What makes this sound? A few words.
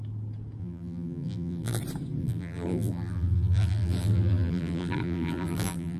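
car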